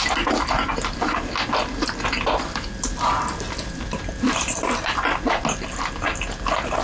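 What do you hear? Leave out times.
Close-miked wet chewing and sucking of soy-sauce-marinated raw lobster meat: a dense run of sticky mouth clicks and smacks.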